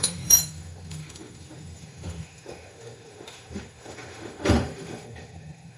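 Clinks and knocks of bread rolls and a utensil being handled on a flat pan on the stove, with a few light clicks near the start and one louder knock about four and a half seconds in.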